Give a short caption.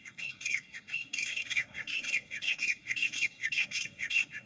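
Grey francolin calling.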